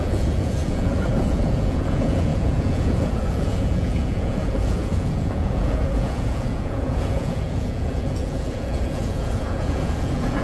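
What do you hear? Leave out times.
Norfolk Southern freight train's cars rolling past: a steady rumble of steel wheels on rail.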